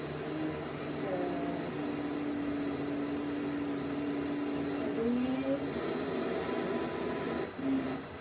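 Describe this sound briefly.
A patient's voice, a few weeks after voice feminization surgery, holding a vowel during a laryngeal scope exam.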